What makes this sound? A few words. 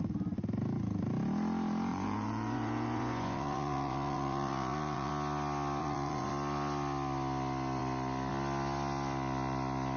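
motorcycle exhaust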